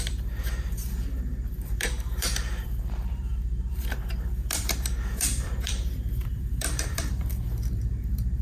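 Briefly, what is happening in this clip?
Scattered light metallic clicks and taps, some in quick clusters, as a wrench works high-pressure fuel line fittings onto an engine's fuel rails, over a steady low hum.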